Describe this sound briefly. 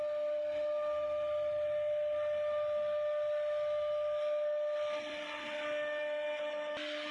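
CNC router spindle running with a steady high-pitched whine as its bit carves grooves into a wooden panel, with the hiss of the cut behind it.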